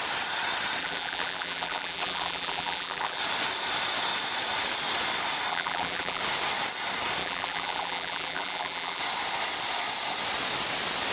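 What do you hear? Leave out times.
Air plasma cutter cutting 8 mm steel plate: a loud, steady hiss of the arc and compressed air at the torch, unbroken throughout.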